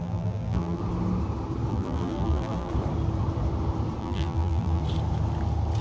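A vehicle engine running steadily with a low hum; a further steady tone joins about half a second in.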